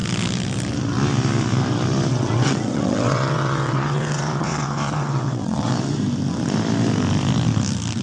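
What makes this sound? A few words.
dirt bike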